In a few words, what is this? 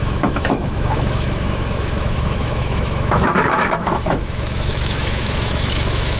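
frying pan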